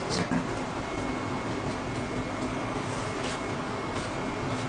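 Steady machine hum with a couple of faint steady tones, like a fan or motor running, and two sharp knocks in quick succession about half a second in.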